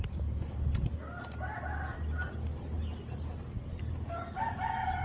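A rooster crowing twice, each crow about a second long, over a steady low hum.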